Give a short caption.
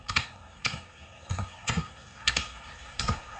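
Computer keyboard typing: about a dozen separate keystrokes at an unhurried, uneven pace, faint.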